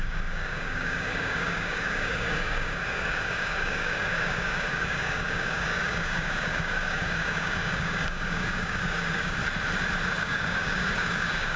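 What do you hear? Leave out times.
Chevrolet Camaro 1LE at speed on a road course.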